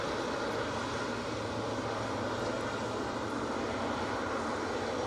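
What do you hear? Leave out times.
Boeing 777's twin jet engines rumbling steadily as the airliner rolls out along the runway after landing, the noise slowly growing louder as it passes close by.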